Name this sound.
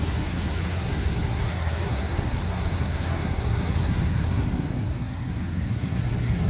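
car engine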